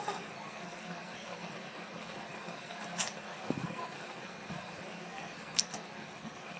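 Steady hum of an electric fan running in a small room, with two short sharp clicks, about three seconds and about six seconds in.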